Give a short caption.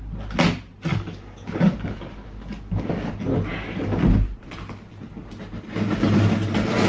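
Packing tape on a large cardboard box being cut with a knife and pulled at by hand.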